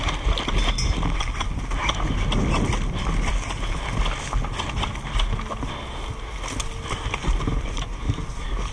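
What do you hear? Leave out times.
Running footsteps with kit and a replica rifle jostling against the body-worn camera, and wind buffeting its microphone.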